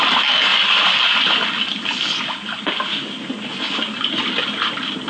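Hooked walleye splashing and thrashing at the water's surface beside a boat, loudest in the first couple of seconds and easing off after.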